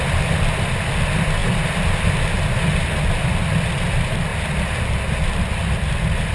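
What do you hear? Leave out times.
A car driving at moderate speed, heard as a steady low rumble of engine and wind.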